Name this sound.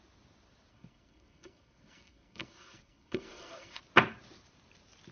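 playing cards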